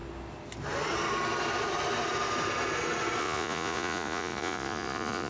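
Table of a Lagun KMC 717 CNC knee mill traversing under power: a steady whir from the axis drive, with several faint steady tones, that starts about a second in and cuts off suddenly shortly before the end, over a low machine hum.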